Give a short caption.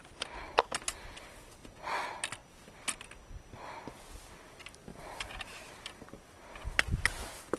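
Footsteps and scrambling on granite boulders: boots scuffing and knocking on rock, with irregular sharp clicks of gear and pole tips striking stone.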